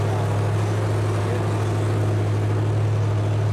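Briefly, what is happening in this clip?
A loud, steady low mechanical hum with a constant pitch and no changes, from a running machine such as an engine or a large blower.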